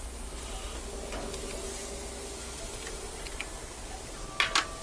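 Ribeye steaks sizzling steadily on the hot grates of a gas grill. Near the end come two sharp metallic clicks from the steel tongs.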